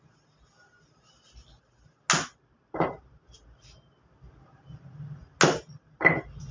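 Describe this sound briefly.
Lumps of charcoal knocking and clinking together as they are handled and broken: five sharp hits, a couple of them with a brief ringing tone.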